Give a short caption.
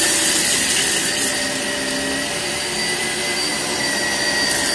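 Hoover ONEPWR Evolve Pet cordless upright vacuum switched on.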